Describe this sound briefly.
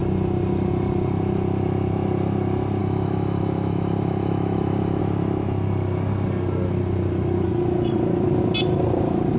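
Suzuki GSX-R150 single-cylinder engine running steadily at low road speed, heard from the rider's seat, with other motorcycles and scooters riding close alongside.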